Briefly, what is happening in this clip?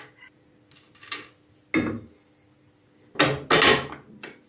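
Steel parts clinking and knocking as a welded steel-angle bracket and its bolts are handled and set in place on a lathe's rotary-table slide: scattered short clicks.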